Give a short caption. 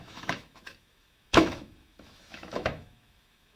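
Plastic detergent drawer of an Electrolux Rex washing machine being fitted back into its housing.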